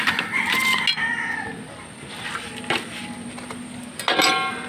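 Metal clicks and scrapes of a screwdriver working at a drum brake's shoe and handbrake cable fitting, with a sharp metallic clank that rings briefly a little after four seconds in. A rooster crows in the background about a second in.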